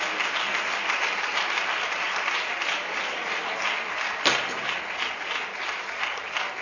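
Large audience applauding, the clapping thinning into scattered separate claps near the end. One sharp knock partway through stands out above it.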